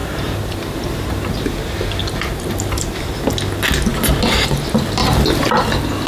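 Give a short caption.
Close-miked eating of spaghetti bolognese.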